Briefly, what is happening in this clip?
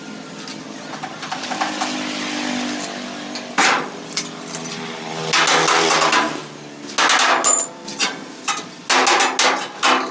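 A motor vehicle engine running steadily.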